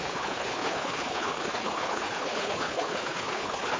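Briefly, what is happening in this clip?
Running water of a stream, flowing in a steady, even rush that does not change.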